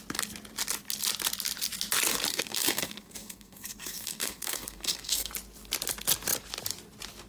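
Wrapper of a 2022-23 Panini NBA Hoops trading card pack being torn open and crinkled in the hands, with a dense stretch of crackling about one and a half to two and a half seconds in, then lighter, scattered crinkles.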